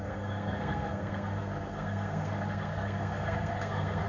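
A centrifugal boot-testing machine running at speed, whirling water-filled motorcycle boots so that any leak would be forced out. It makes a steady mechanical hum over a whirring hiss that grows slightly louder.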